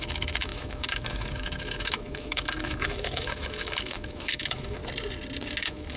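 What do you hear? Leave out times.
Torx 9 screwdriver working the small steel screws out of a hard disk's metal top cover: scattered light clicks and ticks of the bit and screws.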